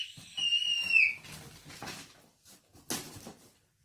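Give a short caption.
Toys being rummaged out of a cardboard box: rustling and a couple of sharp knocks.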